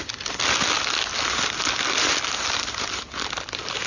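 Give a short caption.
Plastic courier mailer bag crinkling and rustling in the hands as it is worked open, in irregular bursts.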